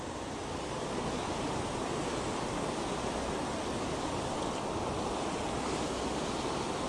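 Steady rush of river water flowing over shallow stones and a low weir.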